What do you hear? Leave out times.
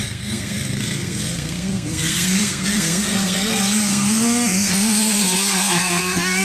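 Off-road engines, a quad ATV and dirt bikes on a dirt motocross track, revving up and down as they ride.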